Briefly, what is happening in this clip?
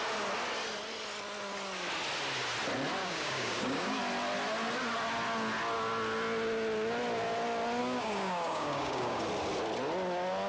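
Rally car engines run at high revs on a gravel stage as several cars pass one after another. The pitch rises and falls sharply through throttle lifts and gear changes over a hiss of tyres and gravel. The sound changes abruptly a few times, where one pass is cut to the next.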